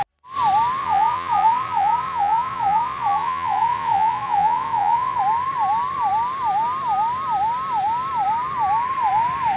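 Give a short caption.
Fire engine sirens. One runs a fast yelp.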